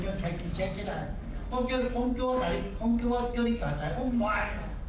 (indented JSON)
{
  "title": "Dadu Station, 台中市大肚區 - At the station platform",
  "date": "2017-02-27 13:06:00",
  "description": "At the station platform, The train passes by",
  "latitude": "24.15",
  "longitude": "120.54",
  "altitude": "12",
  "timezone": "Asia/Taipei"
}